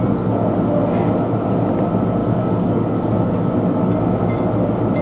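A steady low hum and rumble at an even level, like a running machine or fan, with no distinct events.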